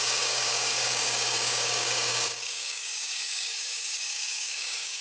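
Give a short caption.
Bench belt sander running with a steady hiss and low motor hum, a steel axe head being ground on the belt.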